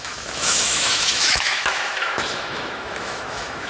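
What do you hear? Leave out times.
Hockey skates scraping across the ice.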